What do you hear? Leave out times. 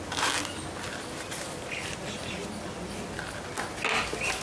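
Zipper on a small zippered earphone carrying case being worked by hand in short, irregular raspy pulls, with clicks and rustles as the case and the earbud cable are handled.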